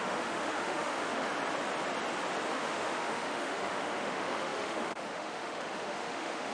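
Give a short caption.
Small surf breaking and washing onto the beach.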